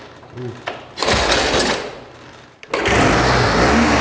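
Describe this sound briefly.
1952 Triumph motorcycle engine being started.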